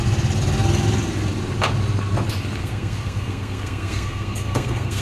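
Double-die paper plate making machine running with a steady low hum, with a few sharp clicks over it.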